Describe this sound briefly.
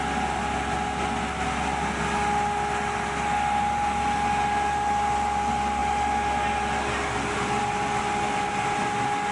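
Running foundry machinery: a steady drone with a constant high-pitched whine over a deep hum.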